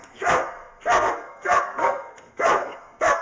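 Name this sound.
dog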